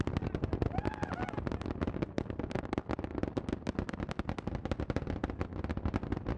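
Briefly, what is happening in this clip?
Rocket engine noise from Starship Super Heavy's 33 Raptor engines heard from far away: a dense, continuous crackle of sharp pops over a deep rumble.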